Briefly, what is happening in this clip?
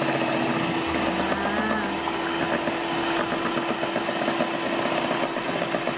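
Electric hand mixer running steadily with its beaters whisking through thin batter, a constant motor hum and whirr.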